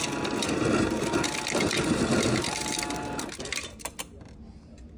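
Refrigerator door dispenser dropping ice into a plastic blender jar: a dense clatter of ice hitting the plastic, stopping about four seconds in.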